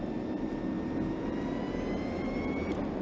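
Audi Q4 e-tron electric SUV driving, its tyres and road noise making a steady rush, with a thin electric-drive whine that climbs steadily in pitch as the car accelerates and cuts off about two and a half seconds in.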